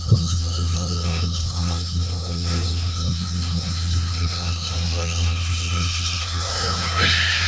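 Tractor diesel engine running at a steady drone, with a constant rushing noise over it. A louder rush of noise rises about six and a half seconds in.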